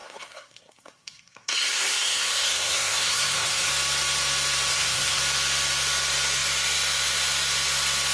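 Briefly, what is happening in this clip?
Rotary polisher compounding car paint, running at a steady speed with a constant whine.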